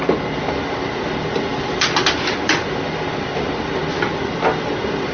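Spoon stirring thick pancake batter in a plastic bowl, making a handful of sharp clicks and taps against the bowl, three of them close together about two seconds in, over a steady background hum.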